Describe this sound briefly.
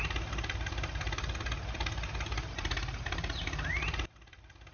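Birds chirping, with two sharp clicks.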